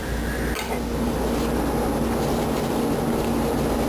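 A single short metallic snip about a second in, from scissors cutting through yarn ends, then a steady low background hum.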